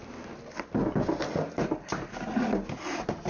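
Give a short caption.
Packaging being handled: a shrink-wrapped drawer organizer lifted out of a cardboard box of shredded paper filler.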